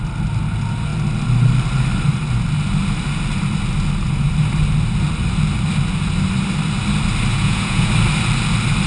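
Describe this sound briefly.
Lancia Delta Integrale Evo rally car heard onboard at speed, its turbocharged four-cylinder engine running under load with a deep, steady drone.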